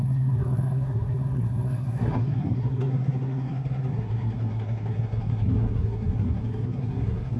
Friedrichshain, Berlin, Germany - unknown artist with trumpet drone by the Berlin Wall & jackhammer in a distance
recording of an unknown artist playing trumpet with effects by the Berlin Wall, also sound of the jackhammer in a distant construction side, to me perfect soundtrack of a Berlin now
14 July 2014